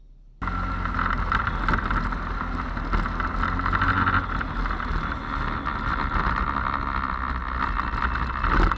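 Steady engine and road noise from a motorbike-mounted camera riding in traffic. It cuts in abruptly less than a second in and swells briefly near the end.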